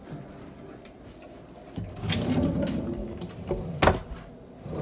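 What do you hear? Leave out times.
Metal pots and a ladle being handled on a stovetop: stretches of scraping and stirring, broken by sharp clanks and knocks.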